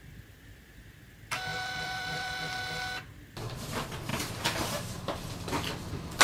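ScanSnap portable sheet-fed scanner's motor whirring at a steady pitch for about a second and a half as it starts up. It is followed by light, irregular tapping and clicking at a laptop keyboard, with two sharper clicks near the end.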